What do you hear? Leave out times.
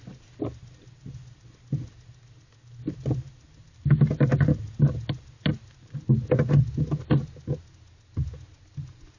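Irregular scratches, taps and scuffing as a barn owl shifts about inside a nest box, right against the microphone.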